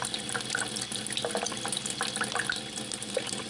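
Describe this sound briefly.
Thin stream of water running from a sink tap into the basin, with many small irregular splashes and drips as a cat laps at the stream.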